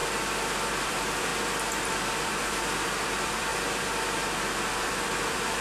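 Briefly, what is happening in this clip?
Mercedes-Benz car engine idling steadily, heard from inside the cabin as an even hiss with a faint low hum.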